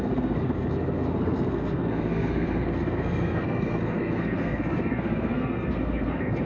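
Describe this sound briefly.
Helicopter engine and rotor noise heard from inside the cabin, loud and steady throughout.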